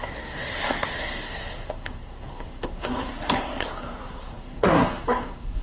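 Trading cards being handled on a tabletop: a soft rustle of cards sliding in the first couple of seconds, a few light clicks, and one louder knock about five seconds in as cards are set down or squared on the table.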